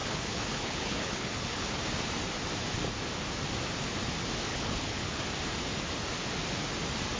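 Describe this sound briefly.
Heavy flow of water pouring over the crest of a concrete sabo (erosion-control check) dam and crashing into the pool below: a loud, steady roar of falling water.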